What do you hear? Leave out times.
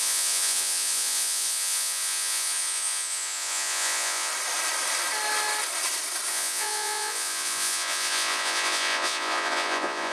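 Hy800 'Corvette' hybrid rocket engine, burning HTPB with liquid oxygen, during a hot-fire test.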